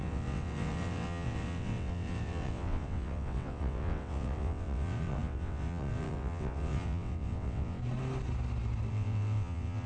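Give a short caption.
Engine of the vehicle carrying the camera running steadily as it drives, its pitch dipping and rising as it slows and speeds up.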